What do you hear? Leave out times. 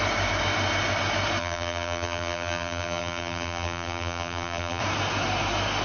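Vacuum cleaner running steadily: an even rushing noise of its motor and airflow with a steady high whine on top.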